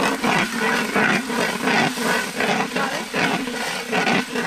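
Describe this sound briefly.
Metal spatula scraping and stirring curry paste frying in oil in a large wok, with a steady sizzle and repeated scrapes of metal against the pan.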